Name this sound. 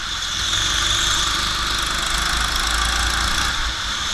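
go-kart engine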